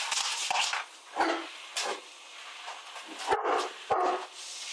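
A dog barking again and again in short bunches, over the steady noise of a canister vacuum cleaner running.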